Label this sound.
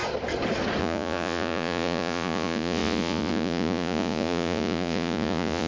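freight train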